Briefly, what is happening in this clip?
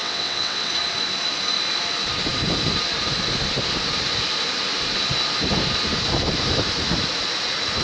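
Foam extrusion line running: steady machinery noise with a constant high-pitched whine.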